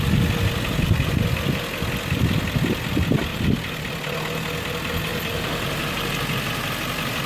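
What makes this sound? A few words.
diesel engine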